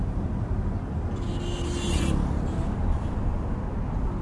Awolowo Rd Ikoyi, Lagos - Awolowo Rd Ikoyi (LagosSoundscape)
Lagos, Nigeria, 6 May 2009